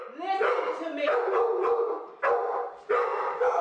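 A dog barking repeatedly, about five loud barks spread over a few seconds.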